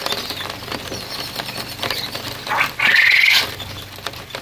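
Steady rain pattering as a faint hiss full of small ticks, with one short, louder high-pitched sound about three seconds in.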